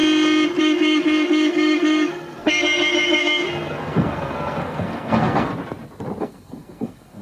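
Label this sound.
car horn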